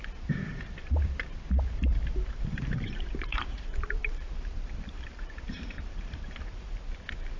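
Underwater sound picked up by a snorkeler's camera: a steady low rumble of moving water, with scattered small clicks and crackles. Three heavy dull thuds come close together between about one and two seconds in.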